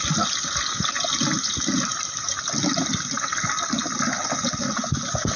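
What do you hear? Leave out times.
Sliced onions sizzling as they are dropped by the handful into hot oil in a large pot.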